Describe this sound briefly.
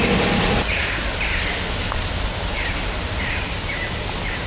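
A Gauge 0 model train, an LMS Jubilee locomotive with its coaches, running along garden track with a steady rolling rumble.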